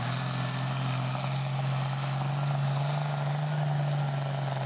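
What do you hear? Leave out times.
Diesel engines of farm pulling tractors running at high revs under load throughout.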